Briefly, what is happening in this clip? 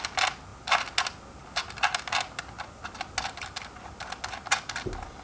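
Irregular light clicks and taps of plastic and small metal parts as a power switch button, its wires and its retaining nut are worked into a hoverboard's plastic shell.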